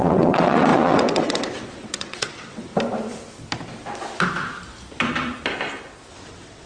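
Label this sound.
laughter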